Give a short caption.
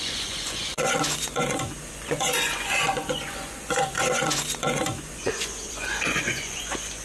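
A long metal spatula clinks and scrapes on a flat iron griddle as pancakes are turned and lifted off, in scattered sharp taps.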